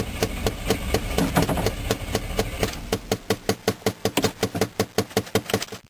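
Starter cranking a Chevrolet 305 V8 for about three seconds without it catching: the engine turns over but does not fire. A steady, even ticking runs throughout.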